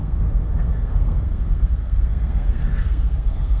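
Steady low rumble of engine and road noise inside a moving Toyota Corolla's cabin.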